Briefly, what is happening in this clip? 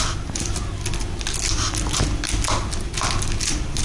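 Fork mashing peeled ripe bananas on a paper plate: soft, irregular clicks and scrapes as the tines press through the fruit.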